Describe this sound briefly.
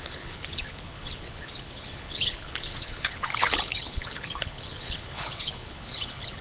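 A large flock of birds calling, many short high chirps overlapping throughout, with a few louder, harsher calls and occasional low rumbles.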